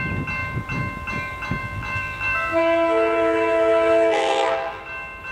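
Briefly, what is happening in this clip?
Amtrak California passenger train's multi-note locomotive horn sounding long, long, short, long, the grade-crossing signal, as the train approaches.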